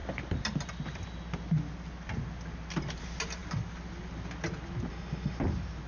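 Scattered clicks, knocks and thumps as people climb out of a de Havilland Beaver floatplane's cabin and step down its metal ladder onto the float, the loudest knock about one and a half seconds in.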